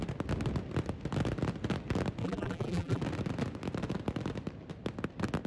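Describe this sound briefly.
Massive fireworks barrage (Kerala vedikettu).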